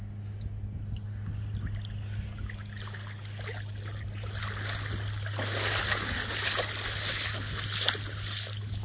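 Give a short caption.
A steady low hum throughout.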